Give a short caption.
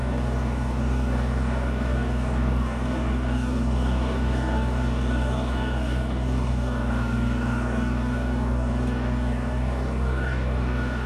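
Kubota BX23S sub-compact tractor's three-cylinder diesel engine running steadily at an even pitch while its front loader pushes dirt.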